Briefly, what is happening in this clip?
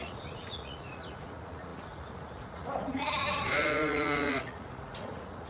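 Zwartbles sheep bleating.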